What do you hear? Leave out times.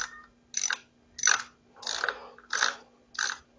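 A small hand ratchet clicking in short, evenly paced strokes, about thirteen of them, as it unscrews a hose clamp on a heater hose.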